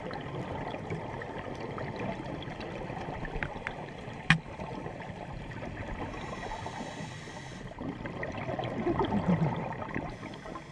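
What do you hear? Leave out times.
Underwater recording on a scuba dive: divers' regulator exhaust bubbles rushing and gurgling in several bursts over a steady crackling hiss.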